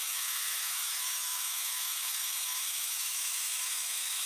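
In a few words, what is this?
jigsaw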